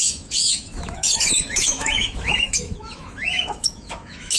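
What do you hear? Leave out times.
A cage of African lovebirds calling.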